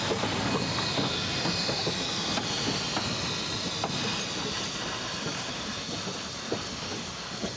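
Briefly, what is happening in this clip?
4-8-0 steam locomotive T251 moving slowly past at close range, steam hissing and wheels clicking over the rail joints.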